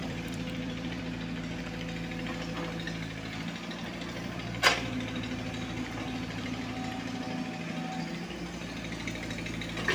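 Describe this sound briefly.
Komatsu PC75UU mini excavator's diesel engine running steadily, rising to a heavier working note in spells as the hydraulics dig. A few sharp knocks stand out over the engine.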